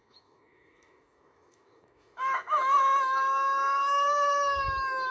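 A rooster crowing once, starting a little over two seconds in: a short opening note, then one long held call of about three seconds that falls slightly at the end.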